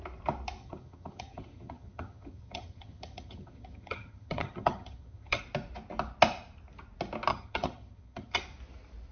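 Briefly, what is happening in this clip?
Irregular small clicks and taps of hands and a small screwdriver working wire ends into the screw terminals of a solar charge controller.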